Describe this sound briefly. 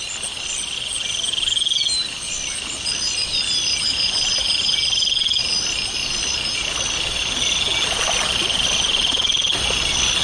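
Ambient nature soundscape.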